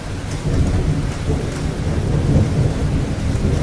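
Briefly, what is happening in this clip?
Steady rain falling, with rolling thunder.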